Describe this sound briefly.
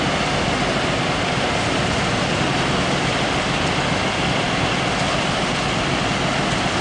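Steady engine rumble of motor vehicles idling, an even drone with a low hum and no change in level.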